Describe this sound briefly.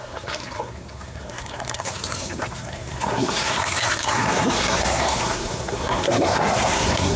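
Kayak paddle strokes splashing and dripping on calm water.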